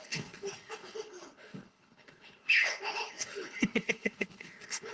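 A high squeal that slides down in pitch about two and a half seconds in, then a short burst of laughter, about six quick "ha" pulses, a second later.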